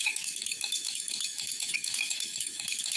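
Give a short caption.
Vigorous stirring in a glass beaker.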